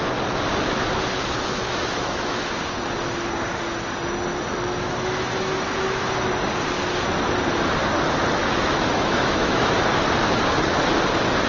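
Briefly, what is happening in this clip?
Radio-controlled model airplane in flight, heard from a camera on board: a steady motor-and-propeller whine over loud wind rush. The whine drifts a little in pitch with the throttle.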